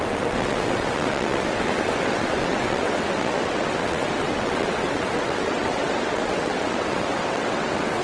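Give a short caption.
Wind-driven surf breaking and washing up on a sandy beach shore, a steady, even rush of waves.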